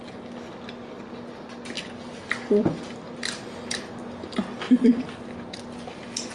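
Close-miked chewing of a soft sub sandwich: scattered wet mouth clicks and lip smacks, with two brief closed-mouth hums about two and a half and four and a half seconds in.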